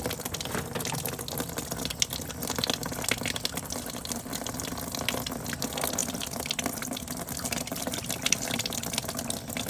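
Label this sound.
water tap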